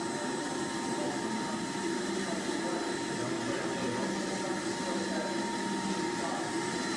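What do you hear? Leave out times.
Indistinct chatter of many voices in a large, echoing hall, with no one voice standing out. A faint steady high tone runs underneath.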